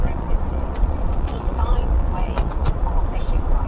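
Steady low rumble of a car's road and engine noise heard from inside the moving car's cabin, with faint short chirping sounds and a few light clicks over it.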